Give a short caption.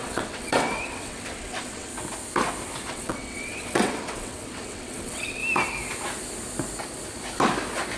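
Tennis rallies.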